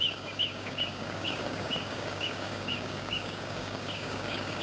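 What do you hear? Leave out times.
Outdoor ambience of many birds chirping over a steady rushing noise.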